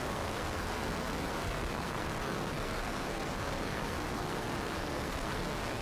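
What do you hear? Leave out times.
Propeller-driven plane in flight, heard through a tiny keychain camera mounted on it: a loud, steady rush of wind and propeller noise that overloads the little microphone.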